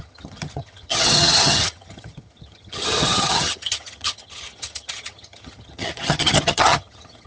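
Cordless drill running in two short bursts under a second long, about a second apart, putting screws into the bottom of a plywood panel. Scattered clicks and knocks follow, the sharpest near the end.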